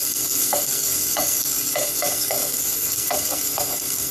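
Diced bell peppers and onions sizzling in oil in a skillet, with a slotted spatula scraping and knocking against the pan bottom about seven times at an uneven pace.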